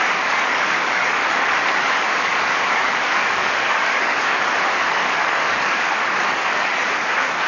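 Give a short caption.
Large audience applauding: a dense, steady wash of many hands clapping at once, sustained without a break.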